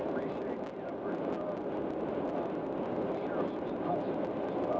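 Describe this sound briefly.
Steady road and tyre noise of a car travelling at freeway speed.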